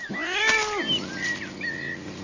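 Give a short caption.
Domestic cat yowling: long, drawn-out meows that rise and fall in pitch, three in all with short gaps between.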